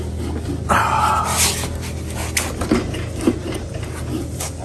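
A man breathing hard from effort, with one strained rushing exhale a little over half a second in, while he tugs on a bar set through a motorcycle's front axle. A few light metallic clicks come from the bar and axle as it is worked.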